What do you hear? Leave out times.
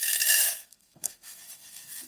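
Kitchen handling sounds.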